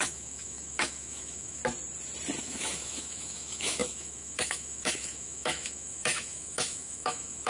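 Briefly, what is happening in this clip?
Machete chopping into a green bamboo pole.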